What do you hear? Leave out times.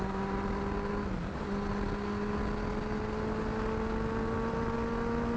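Benelli motorcycle engine running under way with wind rush over the microphone.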